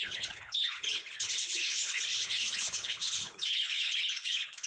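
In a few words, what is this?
budgie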